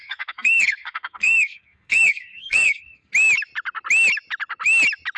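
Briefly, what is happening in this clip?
Gray francolin calling.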